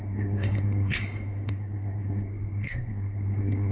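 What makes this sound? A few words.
lighter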